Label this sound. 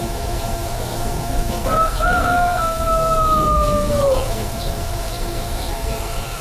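rooster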